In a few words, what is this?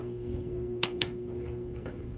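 clicks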